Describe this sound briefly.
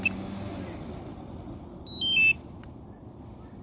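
DJI drone remote controller beeping as it is switched off.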